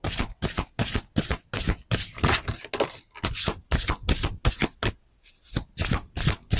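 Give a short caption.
A deck of oracle cards being shuffled by hand: runs of rapid papery clicks as the cards slap and slide against each other, broken by several short pauses.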